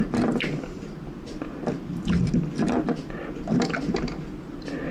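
Scattered light clicks, taps and small scrapes of fingers handling and setting down a small N-scale model conveyor belt, with the sharpest click right at the start.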